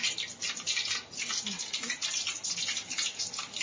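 Hot oil sizzling and crackling steadily as strands of carrot-and-potato kurkure dough, piped in from a plastic packet, deep-fry in it.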